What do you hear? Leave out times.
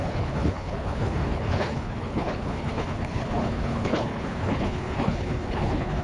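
Inside a JR West 413-series AC/DC electric multiple unit coasting through a dead section: a steady running rumble with wheels clicking over rail joints a few times.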